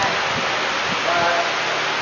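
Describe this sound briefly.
Steady, even hiss of room noise in a large hall.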